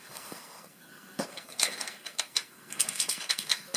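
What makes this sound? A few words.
toy track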